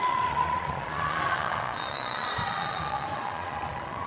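Volleyball play echoing in a large hall: scattered thuds of balls being struck and bouncing over a steady hubbub of voices.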